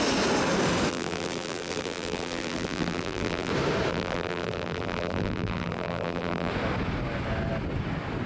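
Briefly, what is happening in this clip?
Airbus A380 on landing approach passing low overhead, its four Engine Alliance GP7200 turbofans making a steady jet roar at approach power.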